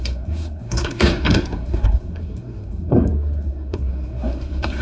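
Hard plastic clicks and knocks as a Ninja Nutri Blender Pro cup is twisted off its motor base and its blade assembly handled: a few separate sharp clicks, with the loudest knock about three seconds in.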